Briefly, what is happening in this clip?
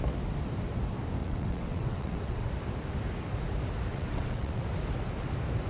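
Wind buffeting the microphone over the steady wash of sea surf, a constant rushing noise heaviest in the low end.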